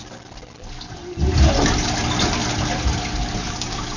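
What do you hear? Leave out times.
Water rushing and splashing in an aquarium tank.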